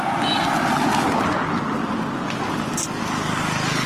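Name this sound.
road traffic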